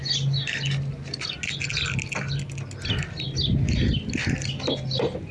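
Small birds chirping in short, repeated calls over a steady low hum.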